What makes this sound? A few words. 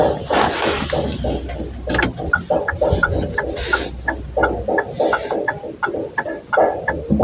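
ticking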